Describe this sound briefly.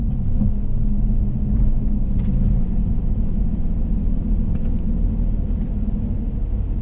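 Car driving.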